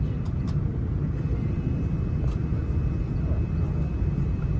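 Steady cabin noise inside a Boeing 787-9: a low, even rumble from the GEnx engines and airflow, with a thin steady high tone above it and a few faint clicks.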